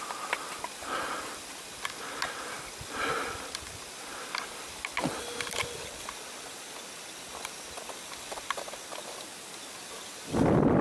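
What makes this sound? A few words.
wind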